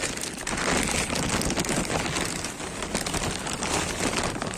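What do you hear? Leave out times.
Plastic sheeting crinkling and rustling close to the microphone as a person crawls under it and settles in, a continuous crackle that swells and eases with the movement.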